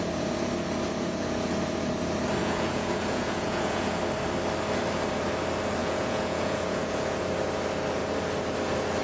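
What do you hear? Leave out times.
The Rotax 912 four-cylinder engine and propeller of a Flight Design CTSW light aircraft, droning steadily in level flight as heard inside the cockpit.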